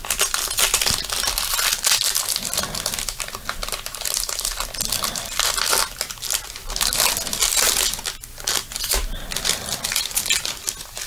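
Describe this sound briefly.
Foil wrapper of a Topps baseball card jumbo pack being torn open and crinkled by hand.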